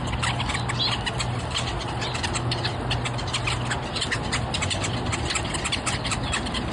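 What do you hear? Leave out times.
A flock of Brewer's blackbirds, European starlings and sparrows feeding close to the microphone: a dense run of sharp chips, clicks and chatter, with a few louder flaps and pecks.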